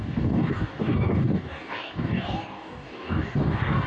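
Several people's voices talking over one another in lively, overlapping chatter close by, with no single clear speaker.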